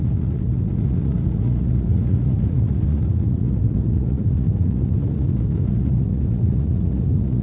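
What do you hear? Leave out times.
Steady, loud low rumble inside the cabin of an Airbus A330 as it rolls along the runway, engine and wheel noise heard through the fuselage.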